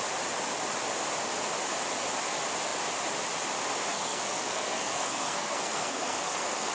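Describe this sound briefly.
Rocky mountain river rushing over stones.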